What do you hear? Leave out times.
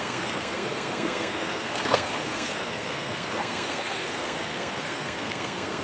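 Steady rush of water from a waterfall and its stream.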